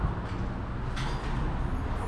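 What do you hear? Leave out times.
Steady low rumble of wind on the microphone and traffic outdoors.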